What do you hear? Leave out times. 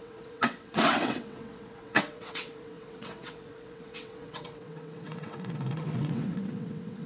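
Steel parts clinking and knocking as a bracket and bolts are handled and fitted on an angle-iron frame: a string of irregular metallic knocks.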